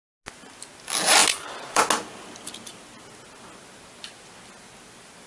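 The plastic toothed rip cord of a LEGO Ninjago Airjitzu flyer launcher is pulled out in one rasping zip about one and a half seconds in, spinning the flyer up and launching it. A sharp click follows, then a few faint ticks.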